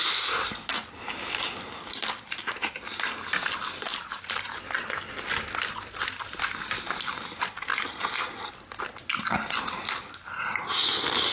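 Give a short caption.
Close-miked chewing of sauce-glazed chicken skewer meat: a steady run of small wet clicks and smacks.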